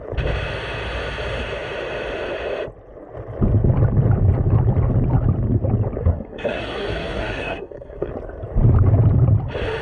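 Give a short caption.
Scuba diver breathing through a regulator underwater.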